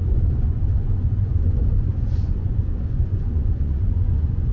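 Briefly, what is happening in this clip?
Steady low rumble of a Tohoku Shinkansen bullet train running, heard from inside the passenger cabin.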